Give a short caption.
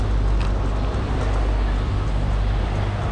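Steady low rumble of motor vehicles and street traffic, with a few faint clicks.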